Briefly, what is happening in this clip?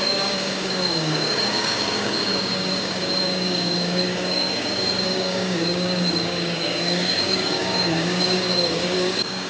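Eureka NEU180B PowerSpeed bagless upright vacuum cleaner running steadily while pushed back and forth over carpet. It makes a constant high whistle over the motor noise, and its lower hum wavers with the strokes.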